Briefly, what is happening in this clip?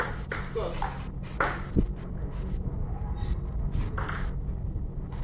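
Table tennis ball clicking off the paddles and bouncing on the table in quick runs of sharp ticks during rallies, with short breaks between points, over a steady low hum.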